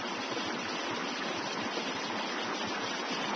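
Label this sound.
creek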